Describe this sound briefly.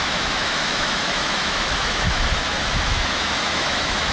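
Steady rushing of a waterfall, with low wind buffeting on the microphone now and then.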